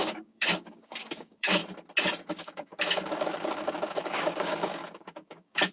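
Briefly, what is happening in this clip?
Irregular knocks, clunks and scraping as car tyres are handled and wedged between an upturned fibreglass boat hull and its steel stand.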